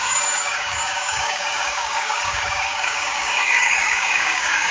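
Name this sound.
angle grinder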